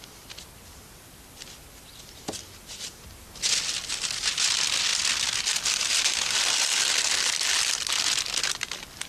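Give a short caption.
Baking paper crinkling and rustling as it is gathered up around a ball of dough and pressed into a wooden bowl.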